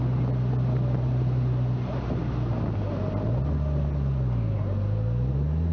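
Engine of the vehicle carrying the camera, running steadily as it drives along. Its pitch dips about three and a half seconds in, then rises again a second or so later and holds.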